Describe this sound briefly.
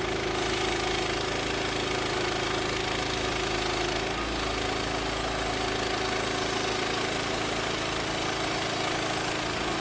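Small gas engine of a Woodland Mills HM126 portable band sawmill running steadily under load while its bandsaw blade cuts lengthwise through a cedar log.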